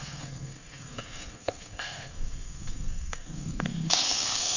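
Spatula clicking and scraping against a frying pan as toasted sandwiches are lifted onto a plate, over a steady high chirring of insects. About four seconds in, this cuts abruptly to a louder steady hiss of food sizzling in the hot pan.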